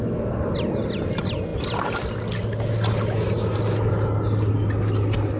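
A motor running steadily in the distance, a low even hum that drops slightly in pitch about halfway through, with a few faint bird chirps and small clicks over it.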